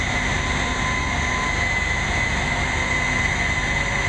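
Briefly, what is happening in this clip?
Steady heavy machinery noise: a constant low rumble with a steady high whine that does not change.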